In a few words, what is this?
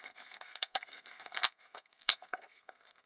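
cordless drill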